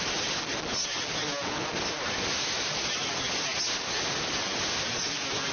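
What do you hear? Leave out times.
A loud, steady hiss of noise.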